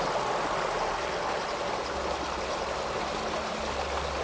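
Steady rushing background noise with a low rumble underneath.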